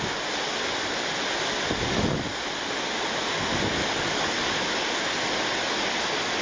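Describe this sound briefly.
Steady rushing of sea water and wind heard from a ship at sea, with a faint low steady hum underneath.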